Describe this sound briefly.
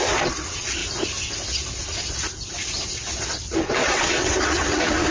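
Water spraying from a hose nozzle onto a car and splashing off the bodywork.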